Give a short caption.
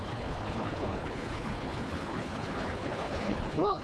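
Steady rush of stream water pouring over rocks through a small cascade.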